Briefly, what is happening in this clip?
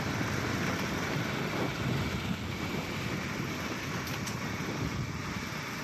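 Motorcycle engine running at a steady pace while riding, with a dense low rumble of wind and road noise over it.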